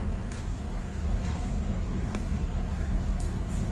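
Steady background hum and hiss of a recording microphone, with four faint, evenly scattered clicks of the kind a computer mouse makes.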